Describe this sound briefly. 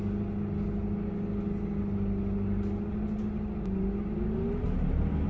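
Scania K230UB city bus's diesel engine heard from inside the passenger cabin while the bus is under way.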